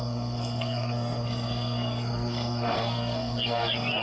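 Steady chirring of insects over a low steady hum. From about three seconds in, scratchy noise and a few short chirps join it.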